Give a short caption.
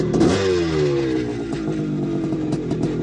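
1981 Suzuki RM465's big-bore single-cylinder two-stroke engine running steadily on its stand.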